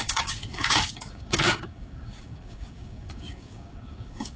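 Wax paper wrapper of a baseball card pack crackling as it is pulled off and the cards handled: a few short crackles in the first two seconds, then only faint small ticks.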